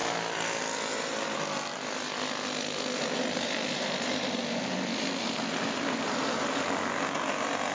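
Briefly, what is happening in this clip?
Several racing go-kart engines running together, their pitch rising and falling as the karts lap and pass.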